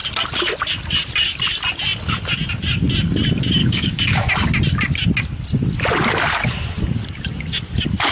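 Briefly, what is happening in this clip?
Water sloshing and splashing as a person wades through a shallow flooded paddy and handles a bamboo fish trap.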